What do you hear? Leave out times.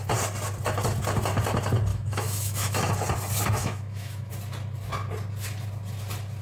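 Butter being rubbed by hand around the inside of a cake tin.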